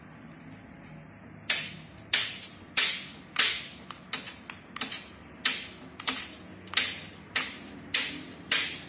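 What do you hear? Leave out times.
Hand glass cutter working the edge of a glass sheet.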